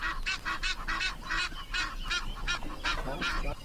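A bird calling in a long run of short, harsh calls, about three to four a second, which stop shortly before the end.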